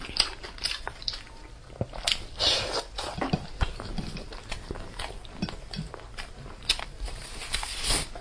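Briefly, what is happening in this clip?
Biting and chewing of meat, a dense irregular run of short sharp mouth clicks.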